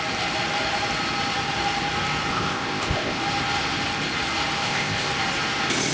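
San Francisco cable car turning on the street turntable: a steady mechanical whir with a thin sustained tone running through it. Near the end comes a brief hiss, then the level drops and there is one sharp click.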